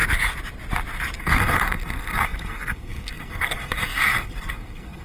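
Scuffing and rustling in dry grass close to the microphone as an Alaskan Malamute moves, sniffs and paws around the camera, in uneven bursts. One heavier bump comes about a second in.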